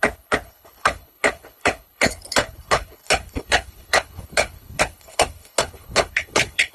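Quick, regular knocks, about three or four a second, speeding up a little near the end: a tool striking something over and over.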